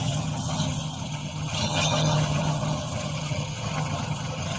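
Sonalika tractor's diesel engine running steadily under load, pulling a loaded trailer through soft earth. Short rushes of hiss come and go three times: at the start, about halfway, and near the end.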